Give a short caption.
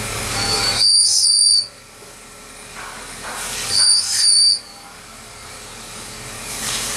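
Mori Seiki CNC machining center running while cutting a metal part.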